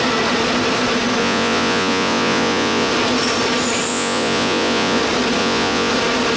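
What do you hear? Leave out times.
Industrial vegetable dicing machine and its belt conveyors running steadily while dicing cabbage: a constant mechanical clatter over a steady motor hum.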